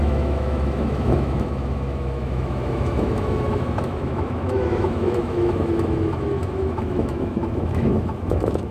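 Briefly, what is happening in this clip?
Whining H1R4 gearbox under way, its gear whine rising and falling in pitch with road speed over the steady run of the engine, heard from inside the cab.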